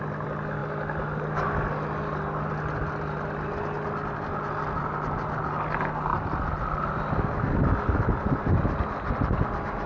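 Outboard boat motor idling with a steady low hum that fades out about halfway through, then wind buffeting the microphone in uneven gusts near the end.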